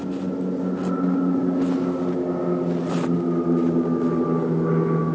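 A steady machine hum made of several low tones, with a fainter high whine that drifts slightly lower. Two brief soft hisses come about one and a half and two and a half seconds in.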